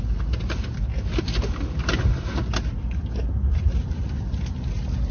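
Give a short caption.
Close-up chewing of crispy fried chicken, with scattered small crunches and clicks and some rustling of the paper wrapper, over a steady low rumble.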